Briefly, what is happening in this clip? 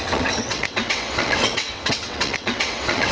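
Alpine coaster cart running down its steel rail track, its wheels keeping up a steady, rapid clatter.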